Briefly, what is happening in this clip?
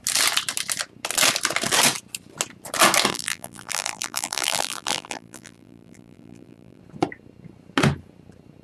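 A foil O-Pee-Chee Platinum hockey card pack being torn open and crinkled by hand.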